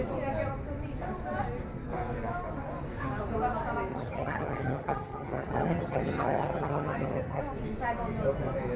Porto, Largo de Mompilher
last night in porto, joking and singing with the Portuguese language
28 July 2010, 23:19